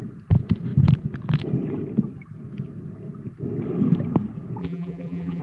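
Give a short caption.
Underwater water noise picked up by a submerged camera.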